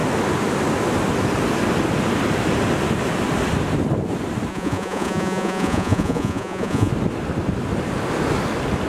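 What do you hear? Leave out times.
Rough sea surf breaking and surging over rocks, with strong wind buffeting the microphone.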